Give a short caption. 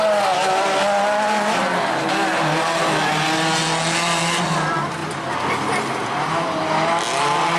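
Small hatchback autocross race cars running flat out, several engines revving hard, their pitch rising and falling again and again through the lap.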